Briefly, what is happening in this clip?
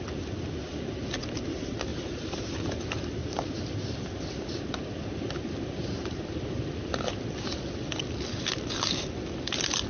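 Spring onions being chopped with a Buck bushcraft knife on a plastic tub lid. Irregular sharp crunches and clicks of the blade cutting through and tapping the plastic, some in quick runs, over a steady background hiss.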